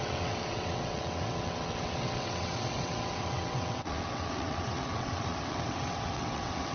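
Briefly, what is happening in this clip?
Pressure washer spraying a steady jet of water against the steel dump box of a Volvo A35 articulated rock wagon, a constant hiss over a steady machine hum.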